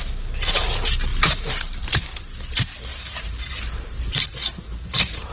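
Metal blade of a long-handled spade striking and chopping into dry, stony earth, about five sharp strikes roughly a second apart while digging out a burrow.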